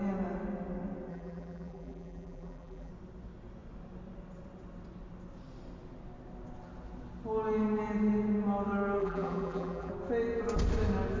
St.Augustines Church, Washington St, Centre, Cork, Ireland - Thursday Afternoon Rosary
Rosary recital in St. Augustine's Church, Cork. Tascam DR-05.